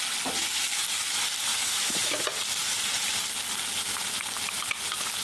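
Chopped onion and green pepper sizzling in melted butter in a stainless steel saucepan: a steady frying hiss with scattered small pops.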